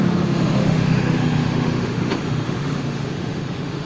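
Toyota Avanza engine idling as the car creeps slowly in reverse, a steady low hum that fades a little.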